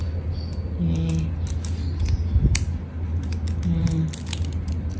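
Scattered light clicks and taps of a pair of scissors and a paper name label being handled and fitted, over a steady low hum.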